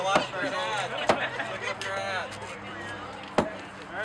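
Hammers striking a painted concrete-block wall: a few sharp, separate blows, the loudest near the end, with people's voices in between.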